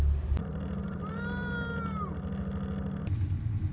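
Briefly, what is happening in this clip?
Sport-fishing boat's engines running with a steady low drone, broken by a few abrupt cuts.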